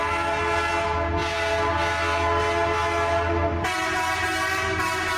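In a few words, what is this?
train horn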